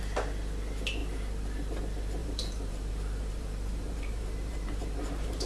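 Pencil hatching on drawing paper: a few short, faint scratchy strokes, spaced irregularly, over a steady low hum.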